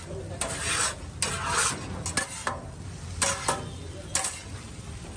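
Two flat steel scrapers scraping and scooping kothu parotta across a hot iron griddle, a rasping scrape about once every half-second to second with a few sharp metal clinks, over a faint sizzle.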